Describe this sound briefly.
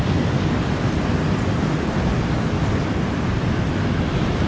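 Ocean surf washing onto the beach, a steady roar of waves with wind on the microphone.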